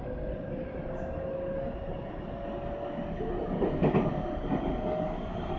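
Tobu 20050 series commuter train accelerating away from a station, heard from inside the car: the traction motor whine rises steadily in pitch. The wheels clatter over rail joints and points about three and a half to four and a half seconds in.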